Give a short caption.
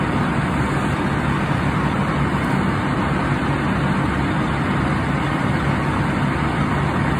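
Fire engine's diesel engine running steadily while it pumps water to the hose lines: a continuous, unchanging low hum.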